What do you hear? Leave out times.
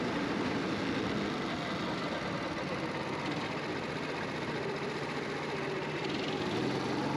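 Go-kart engines running on the track, their pitch rising and falling with the throttle through the corners, with more than one kart heard at once.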